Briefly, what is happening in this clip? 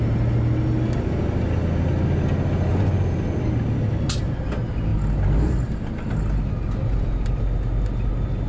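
Semi truck's diesel engine running under way, heard from inside the cab, a steady low drone whose pitch rises and falls a few times.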